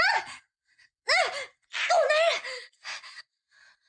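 A woman's startled, high-pitched cries and gasps. They come as several short vocal bursts whose pitch slides up and down, and the last is faint near the end.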